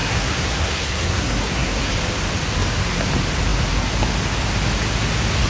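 Steady, even hiss of background noise, with no distinct events.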